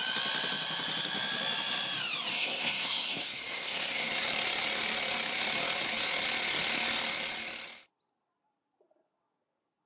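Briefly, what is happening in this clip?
Bosch GBH 2-24 DFR rotary hammer driving a core bit through a wall.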